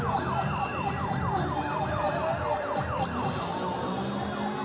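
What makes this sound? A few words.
siren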